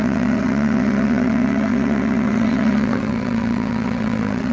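Rangcar off-road buggy's engine running steadily, heard from the seat, its note dropping a little about three seconds in.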